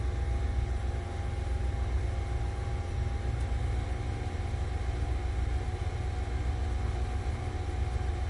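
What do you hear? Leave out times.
Diesel locomotive rumbling steadily.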